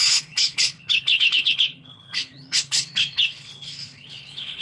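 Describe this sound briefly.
Cucak jenggot (grey-cheeked bulbul) calling loudly in bursts of sharp chirps, with two long trills.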